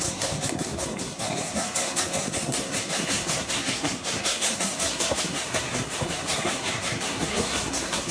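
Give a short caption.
Narrow-gauge railway carriage running on the track behind a steam locomotive, heard from inside the open-sided coach: a steady rumble and rattle of wheels on rails and the coach body.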